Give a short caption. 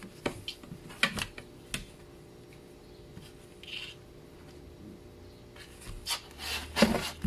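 Scattered knocks and light clatter of objects being handled, in two bursts.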